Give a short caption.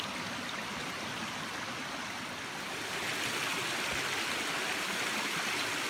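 Mountain stream running over rocks.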